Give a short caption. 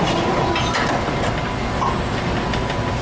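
Historic 1919 Graves freight elevator car travelling in its hoistway: a steady hum.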